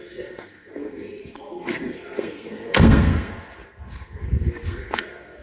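A single heavy thump about two and a half seconds in, with a short ringing tail, among fainter knocks and handling noises.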